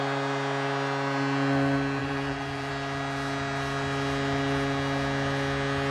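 Arena goal horn sounding one long, steady blast over crowd noise, signalling a home-team goal.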